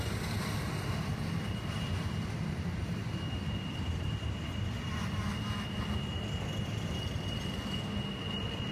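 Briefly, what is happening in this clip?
Norfolk Southern intermodal train's double-stack well cars rolling past: a steady low rumble of steel wheels on rail.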